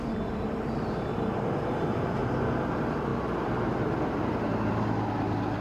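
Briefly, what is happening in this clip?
Engines of several road vehicles running steadily at close range, a lorry's among them.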